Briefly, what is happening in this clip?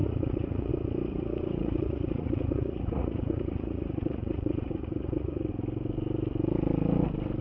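Single-cylinder enduro motorcycle engine running under load on a rocky dirt trail, the revs rising and falling with the throttle, heard from a helmet camera with wind noise and the clatter of stones and suspension.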